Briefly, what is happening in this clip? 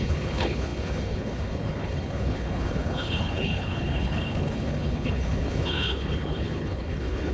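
Road traffic rumbling steadily.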